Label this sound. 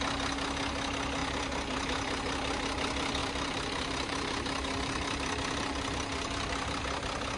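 truck engine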